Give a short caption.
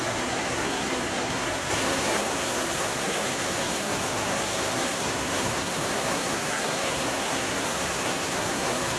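Glacier-fed mountain torrent rushing over boulders.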